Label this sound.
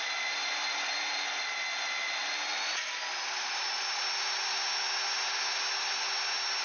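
magnetic drill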